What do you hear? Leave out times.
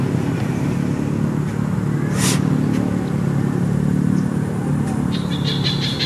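A steady low engine hum.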